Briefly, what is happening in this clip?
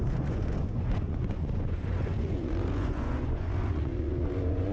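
Dirt bike engine running at speed, its pitch wavering up and down, under heavy wind rumble on the onboard camera's microphone.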